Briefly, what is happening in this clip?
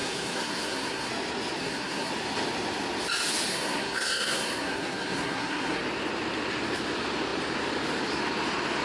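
A fire engine's diesel engine runs as the rig pulls out.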